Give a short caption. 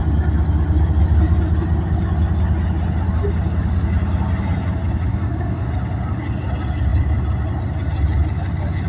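A GE ES44AC diesel locomotive's V12 engine runs as the unit rolls past, a steady low drone that eases slightly as it moves away.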